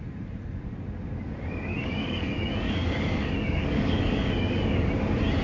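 Wind howling through a door: a steady low rumble of gusting wind. About one and a half seconds in it grows louder, and a high-pitched whistle that wavers up and down comes in.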